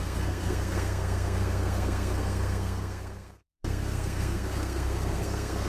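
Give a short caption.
Truck engine running, a steady low rumble.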